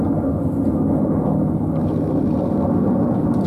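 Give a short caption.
Steady low outdoor rumble of background noise.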